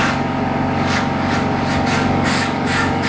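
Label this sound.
compressed air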